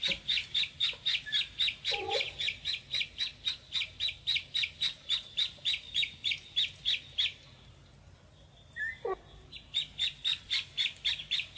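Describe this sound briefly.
Ducklings peeping.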